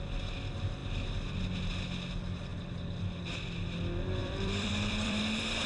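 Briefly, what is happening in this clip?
Ferrari 458 Spider's naturally aspirated 4.5-litre V8 engine pulling up a hill road, its revs rising and falling several times.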